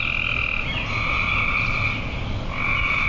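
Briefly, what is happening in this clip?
A chorus of animal calls, most likely frogs.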